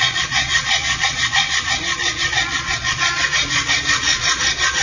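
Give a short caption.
A hacksaw cutting through the tube of a steel Moulton bicycle frame in steady, evenly paced back-and-forth strokes. The metal is hard, so the cut goes slowly.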